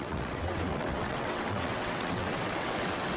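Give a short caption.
Wind buffeting the microphone over the wash of sea waves: a steady, dense hiss with gusty low rumbling.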